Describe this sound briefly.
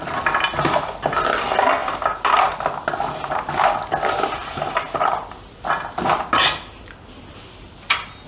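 Metal spoon stirring fried cashews in spice powder in a stainless-steel bowl: steady scraping and clinking of spoon on bowl with the nuts rattling.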